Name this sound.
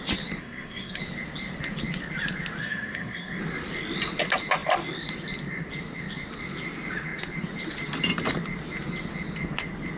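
frying meat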